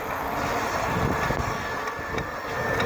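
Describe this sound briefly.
Rear-wheel hub motor of a DIY electric bike whining steadily under power as the bike rides along.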